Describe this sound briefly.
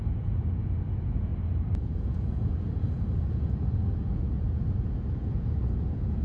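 Hayabusa Shinkansen train running at high speed, heard from inside the passenger cabin as a steady low rumble.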